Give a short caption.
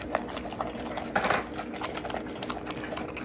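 Chocolate Labrador retriever eating chopped vegetables from a stainless steel bowl.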